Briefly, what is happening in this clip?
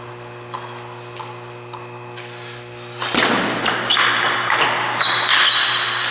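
Table tennis ball clicking off the paddles and table.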